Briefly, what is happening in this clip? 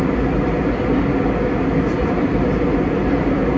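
Steady drone of an Airbus A320 in flight, the engines and rushing air heard inside the passenger cabin; it holds even throughout, with a low rumble and a strong mid hum.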